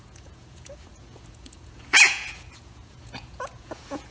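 A Samoyed gives a single short, sharp bark about two seconds in, followed by a few faint short squeaks near the end.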